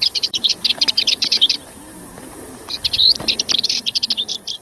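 A songbird singing: two phrases of rapid high chirping notes, with a gap of about a second between them.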